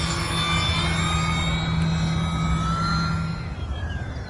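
Electric motor and propeller of a small foam board RC airplane whining in flight, the pitch sliding as it passes. The whine drops away about three and a half seconds in.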